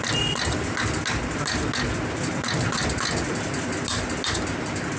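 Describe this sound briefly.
Light metallic hammer taps on a Karizma R motorcycle crankshaft, driving it down into its crankcase bearing.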